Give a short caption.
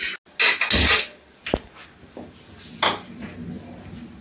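A metal spoon scraping and clinking against a stainless-steel mixer-grinder jar, getting blended pineapple pulp out.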